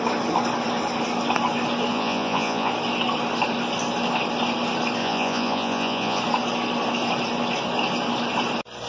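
Aquarium water running steadily, with a low pump hum, from the flow that feeds a hang-on breeder box of pleco fry. The sound cuts off abruptly shortly before the end.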